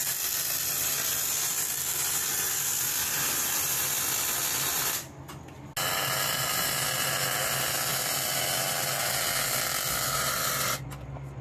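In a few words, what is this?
welder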